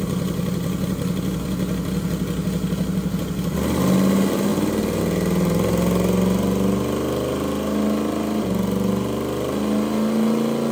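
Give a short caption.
Twin-turbocharged Ford Coyote V8 running on a chassis dyno. It holds steady speeds that step up several times as it is brought up to the pull.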